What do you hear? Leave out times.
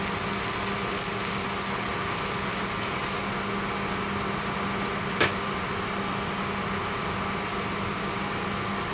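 Stick (electrode) arc welding on steel.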